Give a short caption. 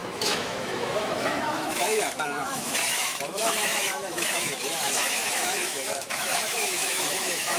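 Background voices chattering throughout.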